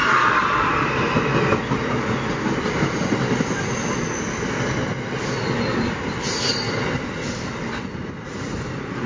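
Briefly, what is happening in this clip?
Amtrak Keystone Service train running through at speed.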